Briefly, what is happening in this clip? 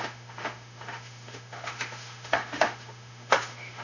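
Scattered light clicks and taps of a small screwdriver and hands working the screws and parts of a foam RC model plane.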